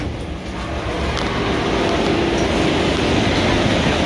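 Deutsche Bahn ICE train standing at an underground platform, giving off a steady running noise with a strong low hum. It swells over the first two seconds, then holds.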